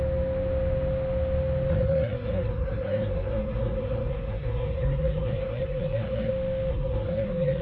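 A steady pure tone held at one mid pitch without fading or wavering, over a low, wavering drone.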